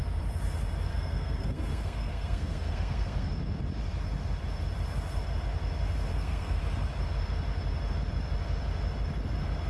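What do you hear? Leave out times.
CN diesel-electric locomotives running close by with a deep, steady engine rumble as they slowly pull a string of gondola cars. A thin steady high whine sits above the engine noise.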